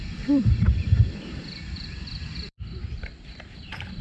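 Crickets chirping in a steady repeating pattern, about three high chirps a second, over a low rumbling noise. Between about half a second and one and a half seconds in come a short falling tone and a few loud low thumps, and the sound drops out for an instant near the middle.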